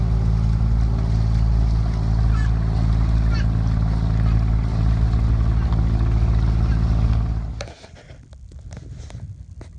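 A sailboat's inboard engine running steadily as the boat motors along at about six knots, a loud low drone that stops abruptly about seven and a half seconds in. After it, only a quieter wash of water with a few light clicks.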